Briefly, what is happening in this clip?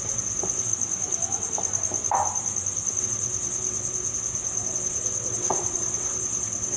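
A continuous high-pitched, rapidly pulsing cricket trill, with a few short sharp knocks of a hand against a glass mixing bowl as flour and butter are rubbed together by hand.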